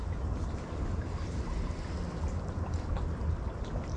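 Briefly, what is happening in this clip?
Gentle water lapping and trickling against the hull of a small fishing boat, with a low steady rumble and faint scattered ticks.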